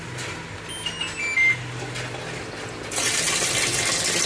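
Top-loading washing machine's control panel giving a short falling series of beeps about a second in. About three seconds in, water starts rushing steadily into the drum through the newly replaced water inlet valve, a sign the valve now lets water in.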